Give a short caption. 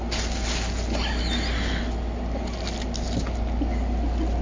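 Steady low hum.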